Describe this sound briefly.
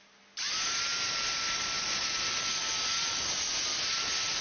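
High-speed rotary grinder with a bullet-shaped burr cutting into the steel around the eye of a hewing axe head held in a vise, a steady whine that wavers as the burr bears on the metal.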